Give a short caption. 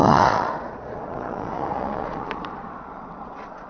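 A man groaning in pain: a loud cry that falls in pitch.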